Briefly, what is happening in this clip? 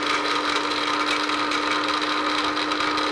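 Small electric blender-grinder running at high speed with a steady whine while almonds rattle and grind to powder in its jar.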